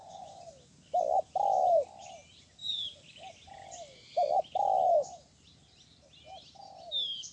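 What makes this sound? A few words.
dove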